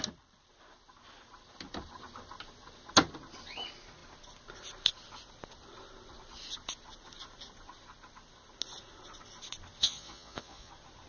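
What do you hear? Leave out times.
Scattered clicks and knocks at irregular intervals, a few of them sharper and louder, from handling around a wooden record-player cabinet.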